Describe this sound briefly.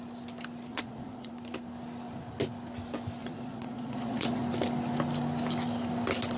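Scattered sharp clicks and taps as a wire-bound spiral notebook is picked up and turned over on a wooden desk.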